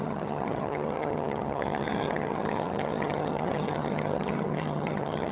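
A group of footballers clapping their hands in welcome: scattered claps building from about one and a half seconds in, over a steady background hiss and indistinct voices.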